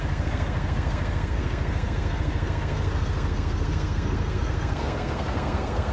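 Wooden tourist boat's engine running steadily with a fast, low, even pulse. A little before the end it drops slightly in level as the boat draws up beside other boats.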